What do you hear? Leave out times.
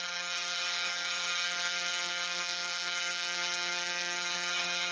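AC TIG welding arc on aluminum ladder tubing, a steady high-pitched buzz.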